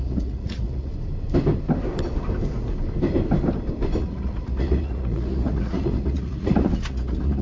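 JR 381 series limited express train running along the track, heard from inside the driver's cab: a steady low rumble broken by irregular clacks and knocks as the wheels pass over rail joints.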